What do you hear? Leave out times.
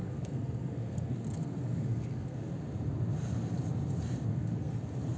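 Mazda 3 on the move, heard from inside the cabin.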